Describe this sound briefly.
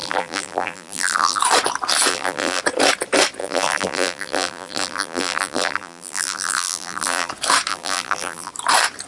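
Close-miked eating of boneless chicken feet in spicy sauce with rice: big bites, wet chewing and sharp crunching.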